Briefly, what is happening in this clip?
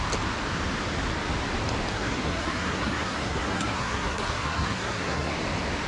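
Steady hiss of light rain, with a few faint ticks of drops landing close by.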